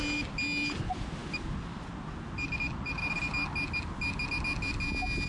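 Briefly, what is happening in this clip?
Handheld metal-detecting pinpointer beeping in short, high-pitched pulses.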